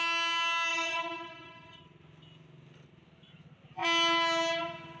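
Indian Railways electric locomotive sounding its air horn: a long blast that dies away about a second in, then a second, shorter blast about four seconds in. The low rumble of the approaching train runs underneath.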